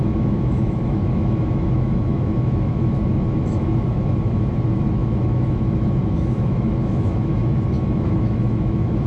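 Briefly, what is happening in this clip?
Cabin noise inside a Boeing 777-300ER in flight, beside the wing: a steady drone of the GE90-115B turbofan and airflow, with a steady whine running through it.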